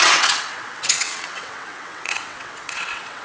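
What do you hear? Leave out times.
LEGO Technic plastic beams and pins being pressed together by hand onto an EV3 brick: an irregular run of sharp plastic clicks and snaps as pins seat, with softer handling noise between.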